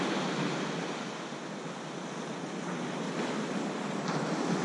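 Ocean surf breaking on a sandy beach: a steady wash of waves that eases and then swells louder as a wave comes in near the end.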